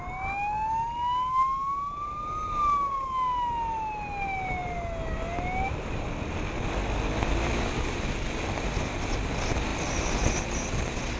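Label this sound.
siren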